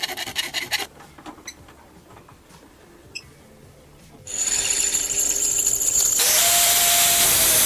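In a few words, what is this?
power tools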